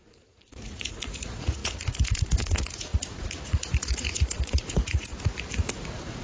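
After about a second of near silence, bubbling face-mask foam is squished and rubbed between fingertips held right at the microphone, a dense run of small crackles and pops.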